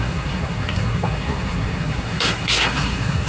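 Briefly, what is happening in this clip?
Wet pounded salad being scraped and tipped out onto a plate: a few soft, wet scrapes and slides.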